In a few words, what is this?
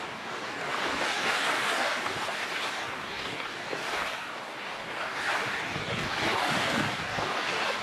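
waves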